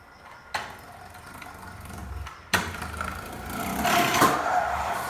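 Kick scooter wheels rolling over concrete, growing louder as the rider comes close and passes by, then fading a little. Two sharp knocks come about a second and two and a half seconds in.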